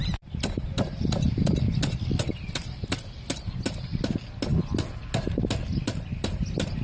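Kitchen knife scaling a whole fish on a wooden chopping board: quick, regular scraping strokes, about three a second, each ending in a sharp click. Near the end the scraping gets louder and continuous.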